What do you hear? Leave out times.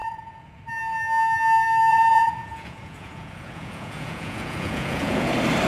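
Two long blasts of a railcar's horn, a single high note.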